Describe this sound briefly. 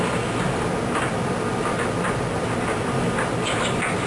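Light clicks and taps of a flatbed scanner being handled, over steady room noise.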